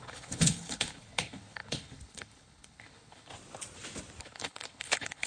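Handling noise from a phone carried by someone walking: irregular light clicks and taps, with one louder thump just under half a second in.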